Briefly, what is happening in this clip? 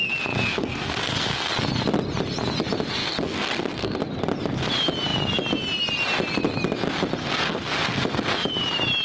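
Fireworks display finale: a dense, unbroken barrage of bangs and crackling.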